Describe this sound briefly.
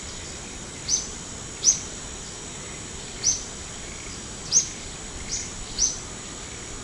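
Forest ambience: a steady, high-pitched insect drone.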